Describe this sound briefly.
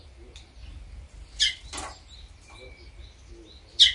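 Wild birds calling: several short calls.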